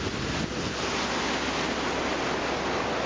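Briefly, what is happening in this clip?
Fast-flowing open water of the Zanskar River rushing past the ice shelf: a loud, steady rush of churning water.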